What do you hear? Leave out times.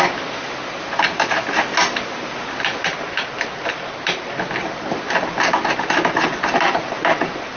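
Small screwdriver working the screw terminals of a DSC alarm control panel's circuit board as bus wires are fastened in: irregular sharp clicks and ticks.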